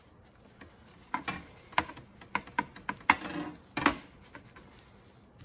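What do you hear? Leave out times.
A cloth rag scrubbing an etched copper plate with mineral spirits to wipe off the hard ground.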